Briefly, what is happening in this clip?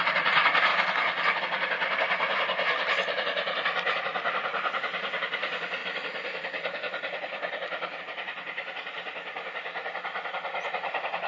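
Steam locomotive hauling a train of coaches, its running and the coaches on the rails a steady noise that gradually fades as the train moves away.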